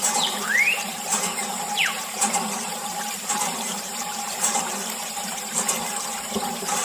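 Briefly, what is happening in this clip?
Thin stream of water from a plastic tube splashing steadily onto a muddy toy tractor and the wet ground beneath it. A few short squeaks that rise or fall in pitch come through now and then.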